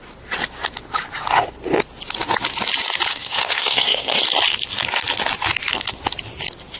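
Thin foil wrapper crinkling and rustling as it is peeled off a chocolate surprise egg by hand, in quick irregular crackles that are thickest through the middle.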